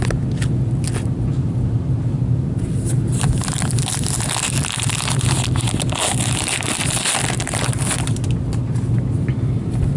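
A hockey card pack wrapper being torn open and crinkled, loudest for about five seconds in the middle. A few light clicks of cards being handled come before it.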